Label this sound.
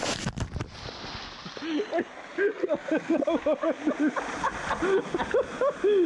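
waterfall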